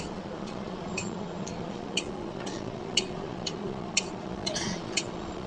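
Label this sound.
ticking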